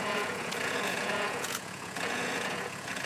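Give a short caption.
Nissan Patrol GR four-by-four's engine running at low revs as the vehicle crawls over uneven sandy ground.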